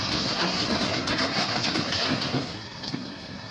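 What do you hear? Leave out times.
Dump truck's engine running under load as the truck drives through a shallow muddy river.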